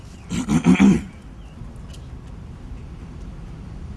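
A single loud, harsh, roar-like cry lasting under a second, starting about half a second in, over a low steady background hum.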